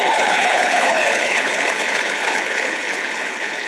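A large audience applauding, the clapping gradually dying away, with a few voices calling out near the start.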